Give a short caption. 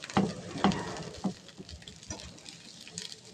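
White plastic spatula stirring, scraping and pressing a mashed potato-and-chicken filling around a nonstick pan, in irregular strokes over a faint steady hiss.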